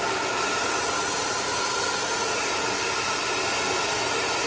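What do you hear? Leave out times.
Somoya handheld hair dryer running steadily, a rushing hiss of air with a faint motor whine, blowing through hair pulled along a round brush.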